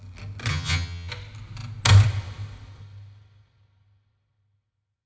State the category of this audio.
Sound effects > Other